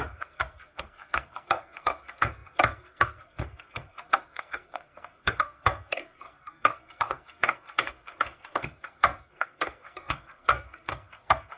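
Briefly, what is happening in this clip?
Hand potato masher working boiled potatoes, carrots and onion in a stainless steel pan.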